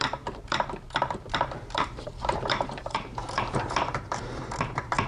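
Socket ratchet clicking in short, uneven runs as a bolt that has just been broken loose is backed out.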